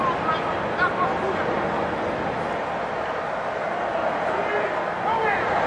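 Steady ballpark background noise with indistinct voices in it, a raised voice coming through briefly near the end.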